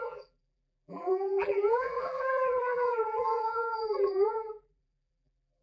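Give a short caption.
Two Alaskan malamutes howling together, their long wavering howls overlapping at different pitches and not quite in tune.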